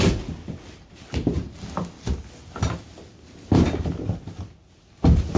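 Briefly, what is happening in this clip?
Handling noise as a heavy, plastic-wrapped adjustable bed base is tipped up and pulled out of its cardboard box.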